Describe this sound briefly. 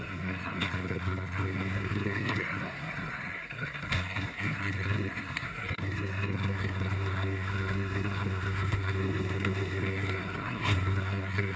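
An ATV engine running steadily while the machine sits partly in the water. Its hum drops away briefly a couple of times and is crossed by a few sharp knocks.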